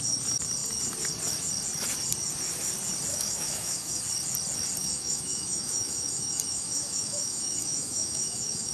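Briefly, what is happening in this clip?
Night insects, crickets, trilling in a steady high-pitched pulsing chorus.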